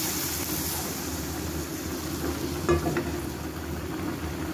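A hot tempering of fried onion, garlic and dried red chillies in oil is poured into a pan of simmering dal and pumpkin greens. It sizzles, strongest at first and fading, over the steady bubbling of the curry. A single sharp knock comes about two and a half seconds in.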